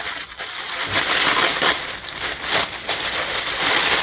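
Thin plastic bag crinkling and crackling as hands pull it open, with a run of sharper crackles about a second in.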